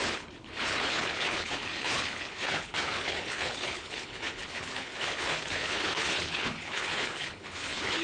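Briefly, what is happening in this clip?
Plastic courier bag crinkling and rustling as it is torn open and a plastic-wrapped sweater is pulled out and unwrapped.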